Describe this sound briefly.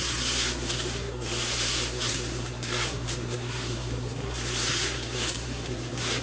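A wet sponge loaded with dish soap and baking soda is squeezed and scrubbed against a sink, making repeated soft scrubbing and squishing strokes as the mix foams up. A steady low hum runs underneath, with a couple of sharper clicks.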